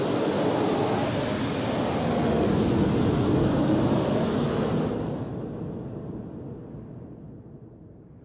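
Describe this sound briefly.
Twin MiG-21 turbojet engines of the Big Wind fire-fighting tank running at full throttle.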